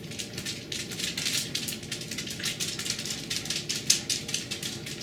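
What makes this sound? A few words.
patter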